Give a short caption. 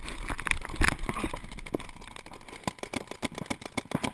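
Paintball markers firing.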